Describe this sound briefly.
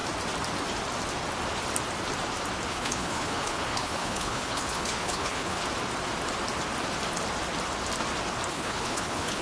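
Steady rain falling, an even hiss with scattered single drop ticks.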